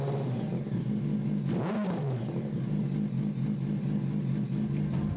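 2007 Yamaha YZF-R1's inline-four engine through Lextek MP4 twin aftermarket silencers, idling with one quick blip of the throttle about one and a half seconds in, the revs rising and falling back before it settles into a steady idle.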